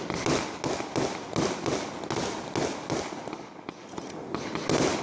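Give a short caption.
Aerial firework shells bursting in a rapid, continuous string of bangs.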